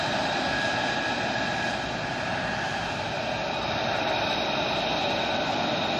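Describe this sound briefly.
F-35A Lightning II's F135 turbofan running on the ground: a steady high jet whine over a broad rush.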